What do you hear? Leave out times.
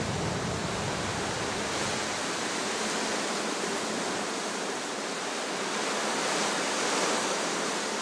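Strong wind over an open mountainside: a steady rushing noise with a low rumble of gusts on the microphone.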